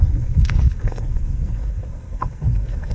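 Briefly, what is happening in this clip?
Strong wind buffeting the microphone, a loud, fluctuating low rumble, with a few light knocks and clicks scattered through it.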